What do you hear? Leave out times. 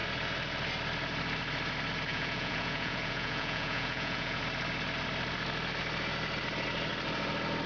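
Kubota L3540 HST tractor's three-cylinder diesel engine idling steadily.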